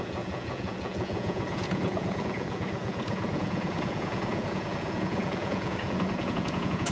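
Golf cart engine starting up and running steadily as the cart begins to move off.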